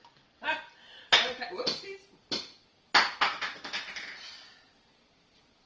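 Two sharp knocks from handling the blender jar and lid, about two seconds apart, with short bursts of a woman's voice without words in between.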